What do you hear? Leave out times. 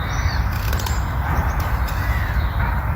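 A knife carving small notches into a wooden stick, heard as a few sharp clicks, against woodland ambience with birds calling.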